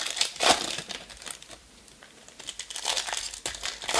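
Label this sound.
foil wrapper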